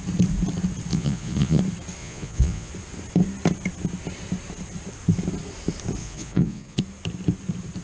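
Irregular clicks and knocks of a screwdriver working a radiator hose clamp, with two sharper knocks about three and a half and six and a half seconds in, over a low rumble.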